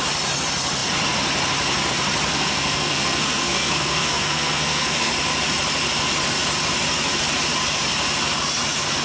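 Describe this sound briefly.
Large sawmill bandsaw running loud and steady as its blade rips a teak log lengthwise into slabs, a continuous machine noise with steady high tones through it.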